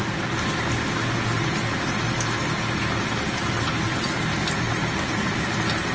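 Pot of sautéed cabbage and fish simmering, with faint bubbling and a few small pops over a steady low hum.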